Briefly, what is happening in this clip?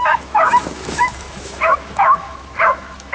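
A pack of beagles baying on a rabbit's line: many short, overlapping bays in quick clusters.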